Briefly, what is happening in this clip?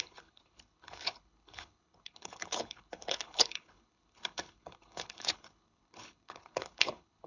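Thin clear plastic tray crinkling and clicking as it is handled and pieces are pressed out of its cups, in irregular sharp crackles.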